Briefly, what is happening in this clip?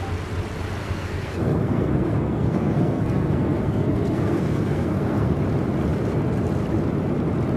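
Large ro-ro ferry under way, a steady rumble of engines and water wash.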